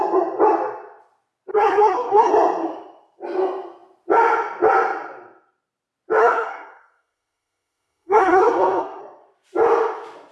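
A dog barking over and over, in short runs of one to three barks with brief pauses between them.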